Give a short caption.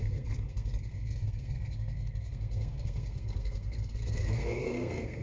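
1970 Oldsmobile 442's 455 V8, fitted with a big cam and long-tube headers, running loud and steady at the tailpipe.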